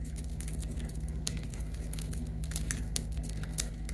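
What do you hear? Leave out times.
Budgerigars cracking and husking seeds with their beaks: a steady run of tiny, irregular clicks and crackles.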